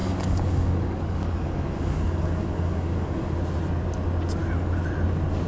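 Steady low drone of a truck's engine heard from inside the cab, its pitch stepping up a little at the start.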